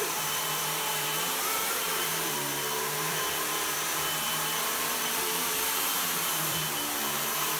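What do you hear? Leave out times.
Corded upright vacuum cleaner running steadily on carpet, its motor pitch dipping and rising again and again as it is pushed back and forth.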